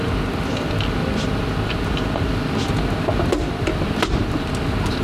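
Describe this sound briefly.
Steady low rumble of lab air handling, with a few sharp plastic clicks and taps from lab equipment and tubes being handled.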